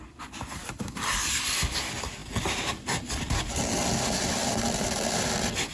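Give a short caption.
Linen bookbinding thread drawn through and around the folded paper signatures of a hand-sewn sketchbook, a rasping rub of thread against paper, with some paper handling. It comes in several separate pulls.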